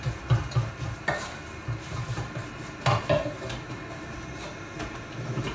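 A spatula stirring and knocking through thick bubble and squeak mash in a speckled saucepan: soft knocks and scrapes, quick at first, with one sharper clang against the pot about two and a half seconds in.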